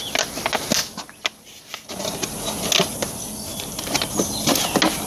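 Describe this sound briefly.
Plastic jar being handled and its screw-on lid twisted off.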